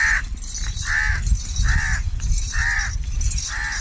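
An animal call repeated in a steady series, about one call a second, five times, over the low rumble of a goat herd walking on a dirt track and a steady high hiss.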